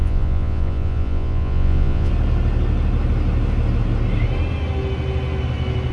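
Freightliner truck engine idling steadily with its PTO-driven hydraulic pump running, heard from inside the cab while the auto-leveling system works the outriggers to bring the truck level. About four and a half seconds in, a faint higher whine joins the drone.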